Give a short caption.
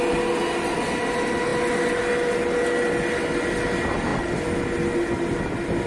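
EP2K electric locomotive moving off with a passenger train.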